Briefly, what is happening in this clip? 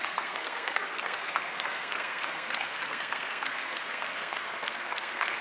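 Audience applauding steadily, a dense, even clapping.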